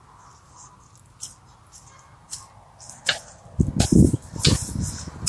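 Hand hoe chopping and scraping into loose garden soil and weeds: irregular crunching strikes, sparse at first and busiest about three and a half to four and a half seconds in, with a few heavier thuds.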